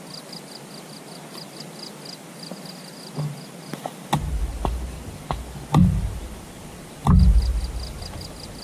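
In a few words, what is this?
chopping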